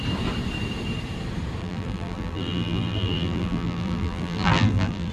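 Passenger train of Indian Railways coaches passing close by on the next track: a steady rumble of wheels on rails, with a thin high whine twice and a short louder clatter near the end.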